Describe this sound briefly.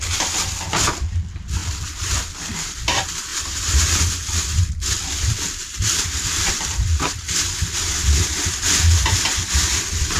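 A plastic bag crinkling as flatbread is pulled out of it, and a spoon scraping rice out of a metal pot onto a plate, with scattered clicks and a steady low rumble underneath.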